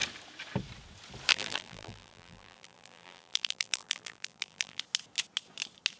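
A few separate wooden knocks, then from about halfway through a fast, even run of sharp clicks, roughly four or five a second: a knife shaving thin curls off a stick to make feather sticks for fire-lighting.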